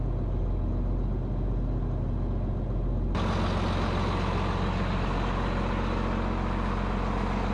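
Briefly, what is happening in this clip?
John Deere 4640 tractor's six-cylinder diesel engine running steadily.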